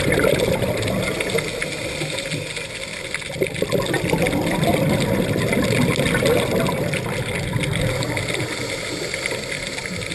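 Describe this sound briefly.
Scuba diver breathing through a regulator, heard underwater.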